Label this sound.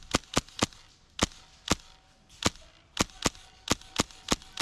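airsoft gun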